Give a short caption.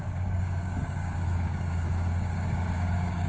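Kubota DC70 rice combine harvester running as it cuts. Its diesel engine makes a steady low hum, with the whir of the cutting and threshing gear above it, and the whole sound grows steadily louder as the machine comes closer.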